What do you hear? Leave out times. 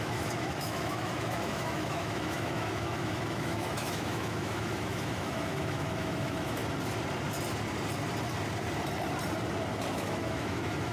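Workshop machinery running steadily: a continuous mechanical drone with a faint whine from the metal-forming press used to draw steel oil filter canisters. A few light clicks and clinks sound now and then.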